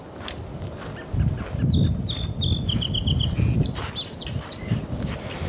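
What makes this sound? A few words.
bird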